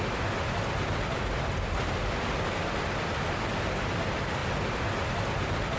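Steady rushing noise of moving water, even and unbroken, growing slightly brighter about one and a half seconds in.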